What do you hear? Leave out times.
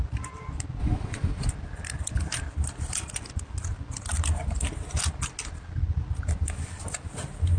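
Fine craft wire and crystal beads being handled and twisted by hand: irregular small clicks and scratchy rustles, with a few sharper clicks.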